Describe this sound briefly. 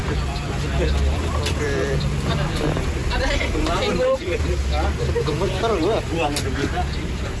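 Low, steady rumble of a Mercedes-Benz OH 1526 NG bus's diesel engine heard from inside the cabin, with indistinct talk from people on board over it.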